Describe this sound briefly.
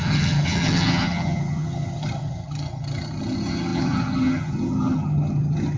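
Honda FourTrax 420 ATV engine revving up and down repeatedly as the quad ploughs through shallow water, with the hiss and splash of spray thrown up by the wheels.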